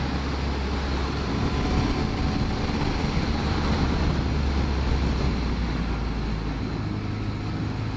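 Sport motorcycle engine running at steady road speed under a rush of wind over the microphone, its low engine note stepping up in pitch about six and a half seconds in.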